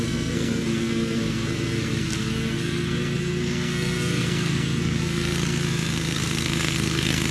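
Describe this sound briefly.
Scag commercial walk-behind lawn mower running steadily while cutting grass. The engine's hum swells and fades a little as the mower moves across the lawn.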